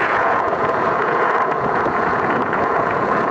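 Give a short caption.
Skateboard wheels rolling steadily over smooth paving, with scattered sharp clicks and knocks from the board.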